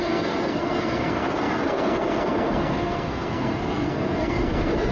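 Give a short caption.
Double-stack intermodal container cars of a Union Pacific freight train rolling past.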